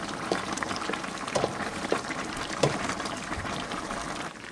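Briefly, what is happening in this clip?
Spicy Korean chicken stew (dakbokkeumtang) simmering and bubbling in a stainless steel pan, with a steady bubbling hiss and a few sharp clicks.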